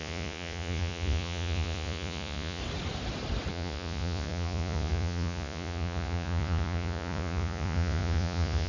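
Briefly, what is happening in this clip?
Outdoor water fountain splashing steadily, with an uneven low rumble underneath.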